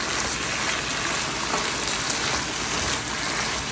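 Beef, tomato and shredded cabbage sizzling steadily in a frying pan while a spoon stirs them.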